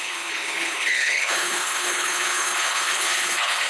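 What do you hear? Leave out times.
Cordless drill driving screws into a wooden 2x4 stud frame.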